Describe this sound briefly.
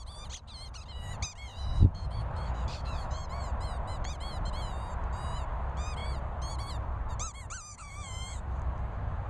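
Squeaky dog toy being chewed by a German Shepherd.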